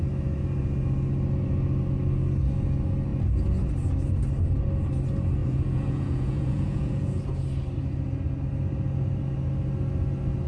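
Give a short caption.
Excavator's diesel engine running steadily, heard from inside the cab, with a low rumble.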